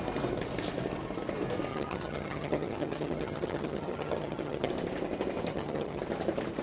Many old streets of Leuven are made with cobblestones. Sound of bags on it, and after, a walk inside the market place.